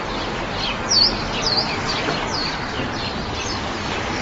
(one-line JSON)
{"title": "Graefestraße, Berlin, Deutschland - Soundwalk Graefestrasse", "date": "2018-02-09 14:45:00", "description": "Soundwalk: Along Graefestrasse until Planufer\nFriday afternoon, sunny (0° - 3° degree)\nEntlang der Graefestrasse bis Planufer\nFreitag Nachmittag, sonnig (0° - 3° Grad)\nRecorder / Aufnahmegerät: Zoom H2n\nMikrophones: Soundman OKM II Klassik solo", "latitude": "52.49", "longitude": "13.42", "altitude": "37", "timezone": "Europe/Berlin"}